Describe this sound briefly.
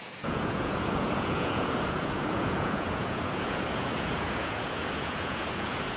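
Turbulent river water rushing and churning in the white-water outflow below sluice gates, close to the microphone.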